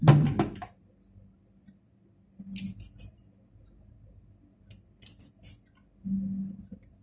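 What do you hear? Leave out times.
Tough, fibrous green skin being stripped and snapped off moringa pods.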